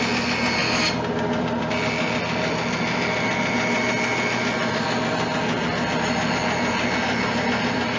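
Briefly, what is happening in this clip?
A bandsaw runs and its blade cuts through a board with a steady loud whir.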